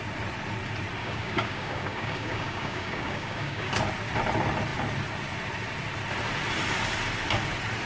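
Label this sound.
frying pan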